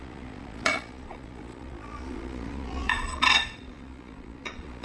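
A ceramic plate and utensil clinking against a metal cooking pot as grated vegetables are tipped and scraped into it. There is a sharp clink about a second in, a cluster of louder clinks around three seconds in, and a few light taps near the end.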